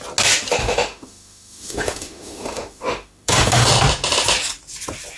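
Craft-table handling sounds: a sharp knock about half a second in as a plastic paper trimmer is lifted and set aside, then clattering and rustling as sheets of paper are picked up and handled.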